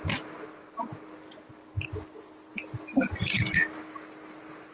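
Light clicks and knocks of plastic-plated dumbbells being gripped and lifted off a floor mat, a single click near the start and a short cluster of knocks about three and a half seconds in.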